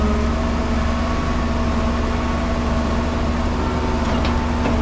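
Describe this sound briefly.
Heavy diesel engines of a Caterpillar crawler excavator and a dump truck running, with the excavator's engine pitch sagging and recovering as it works its hydraulics.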